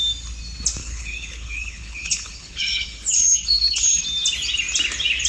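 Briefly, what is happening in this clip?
Many songbirds calling at once in a dawn chorus: overlapping chirps, down-slurred whistles and short rapid trills.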